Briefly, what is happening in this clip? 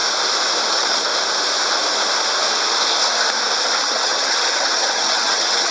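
Waterfall pouring into a pool, a steady, even rush of splashing water.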